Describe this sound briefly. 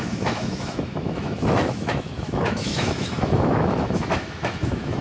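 A Pakistan Railways diesel locomotive passing close by at low speed with a steady engine hum.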